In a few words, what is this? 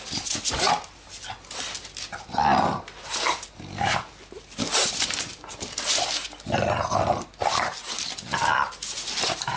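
dog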